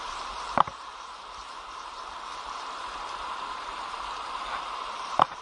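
Steady rush of river water over a shallow, stony run, with two sharp short sounds, one about a second in and one near the end.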